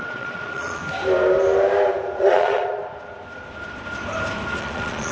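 Victorian Railways K-class steam locomotive whistle: a blast of about a second followed straight away by a shorter second blast, over the rumble of the approaching train.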